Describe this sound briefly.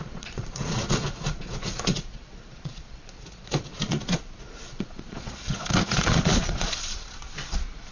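Cardboard box being cut open: a knife slitting the packing tape in scraping strokes, among irregular clicks and knocks on the box.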